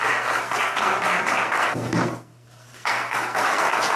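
Applause from many people clapping steadily. It breaks off abruptly about two and a half seconds in and starts again half a second later.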